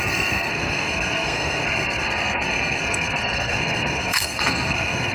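A .177 FX Dreamline PCP air rifle fires once near the end, a single sharp crack, followed about a quarter second later by a fainter knock. Steady background noise runs underneath.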